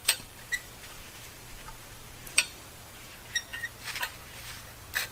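A handful of faint, irregular clicks and light metal ticks as relief-cut square tubing is flexed into a bend against an angle gauge on a steel welding table.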